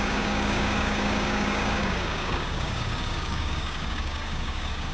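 Honda Fit GD3's 1.5-litre four-cylinder engine idling with the air-conditioning compressor running and making a rumbling (gorogoro) noise, which the mechanic suspects is a slightly worn compressor. A steady hum and hiss cut off about two seconds in, leaving the low idle rumble.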